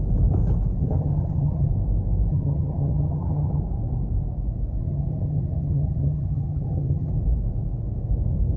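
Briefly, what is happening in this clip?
Steady low rumble of road and engine noise from a car driving along a street, heard from inside the car.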